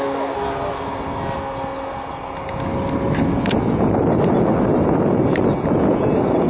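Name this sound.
RC airplane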